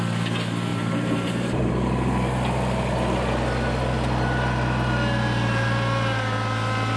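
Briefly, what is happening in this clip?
Kubota BX2370 compact tractor's three-cylinder diesel running as the tractor drives and grades gravel with its front loader. The engine note steps up and down several times, with a fainter whine rising and falling above it.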